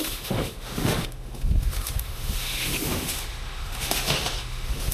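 Parcel being handled and carried: a few knocks and thumps, the loudest about two seconds in, over a steady low hum.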